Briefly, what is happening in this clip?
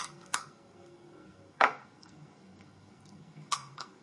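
King crab leg shell being cracked apart by hand and snipped with scissors: a run of sharp cracks and clicks.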